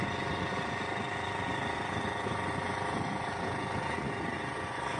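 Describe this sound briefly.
A small engine aboard an outrigger fishing boat, running steadily at one constant speed with a fast, even pulse.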